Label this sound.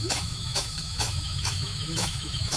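knocking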